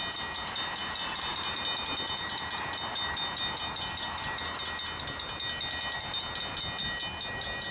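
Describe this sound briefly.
Safetran mechanical railroad-crossing bells ringing continuously with rapid, evenly spaced strokes, sounding the warning for an approaching train.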